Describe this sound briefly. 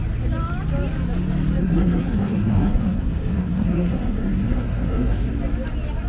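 Outdoor market crowd ambience: scattered voices of passers-by over a low motor-vehicle drone.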